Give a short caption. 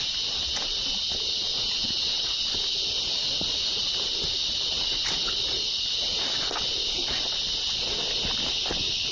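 Steady, high-pitched chorus of forest insects, with faint footsteps and occasional small knocks.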